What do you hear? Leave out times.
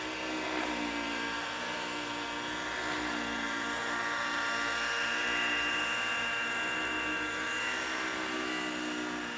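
Hirobo Freya 90 radio-controlled model helicopter flying: its glow-fuel engine and rotor blades run at high speed, the pitch rising and falling again and again as the engine is loaded and unloaded through aerobatic manoeuvres.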